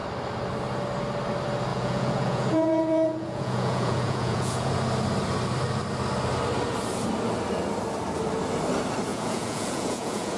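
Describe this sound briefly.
GB Railfreight Class 66 diesel locomotives hauling an engineering train: the EMD two-stroke diesel engines grow steadily louder as the train approaches and passes, with wheels clattering over the rails.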